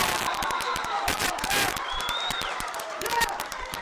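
Players shouting on an outdoor football pitch, with loud calls at the start, about halfway through and near the end, and many sharp knocks and clicks throughout.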